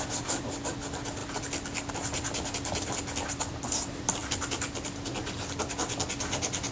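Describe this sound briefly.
Cotton swab wet with naphtha rubbing the back of a piece of leatherette camera covering on a plastic cutting board: a fast run of short scratchy strokes, cleaning the backing so the adhesive will stick.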